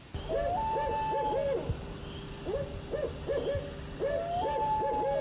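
Owl hooting at night: three phrases of quick hoots, each about a second long, roughly two seconds apart, over a steady low hum.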